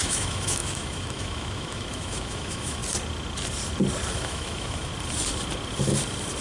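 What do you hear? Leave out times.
Hands handling a plastic action figure and its small parts on a tabletop.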